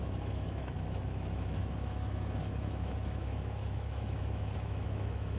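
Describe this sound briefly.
Off-road vehicle engine running steadily as it drives a dirt trail, with a constant low rumble.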